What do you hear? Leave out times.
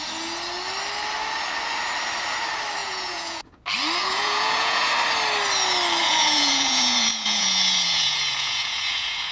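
Einhell 125 mm angle grinder running free, just reassembled.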